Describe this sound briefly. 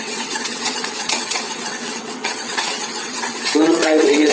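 Rapid clinking and scraping of a thin metal utensil against a ceramic bowl as raw eggs are beaten.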